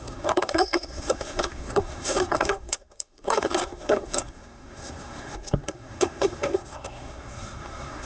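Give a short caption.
A 1/4-inch flex-head ratchet with a 10 mm socket clicking and clinking against metal as a bolt is worked.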